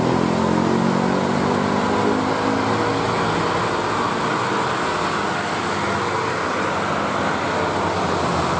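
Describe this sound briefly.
An old Mitsubishi Fuso truck's diesel engine pulls up a steep hill, with other heavy diesel vehicles running alongside.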